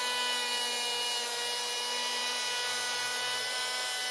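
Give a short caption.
Makita 1900B 3-inch electric hand power planer spinning up and running with a steady high whine as it planes passes across a rough-sawn wooden block.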